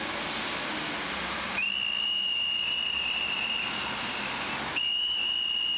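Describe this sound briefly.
Three long, steady, high-pitched whistle blasts.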